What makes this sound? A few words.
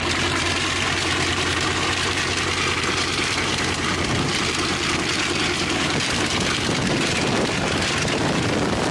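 aircraft engine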